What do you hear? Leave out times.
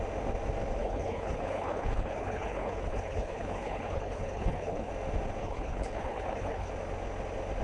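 Riding a BMW R 1250 GS Adventure at a steady town speed in third gear: a heavy rumble of wind on the camera microphone with the bike's boxer-twin engine running underneath.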